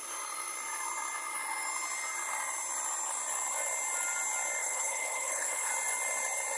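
Small electric motor of a homemade remote-controlled winch running steadily with a high whine as it lowers a hanging bird cage, cutting off suddenly near the end as the cage reaches the ground.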